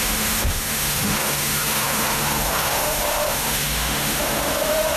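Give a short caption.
High-pressure washer jet spraying water against a car's body panels: a steady, loud hiss with a low steady hum underneath.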